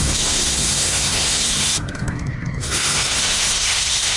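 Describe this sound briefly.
Water from a garden hose spray nozzle hissing as it rinses caked mud off a truck's door jamb and sill, with several brief breaks in the spray.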